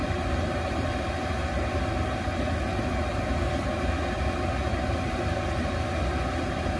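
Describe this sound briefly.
Chinese diesel air heater running steadily, set to full output: a constant whir from its fan and burner with a faint steady tone.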